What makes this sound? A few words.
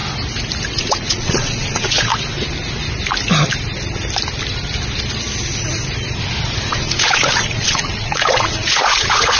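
water splashing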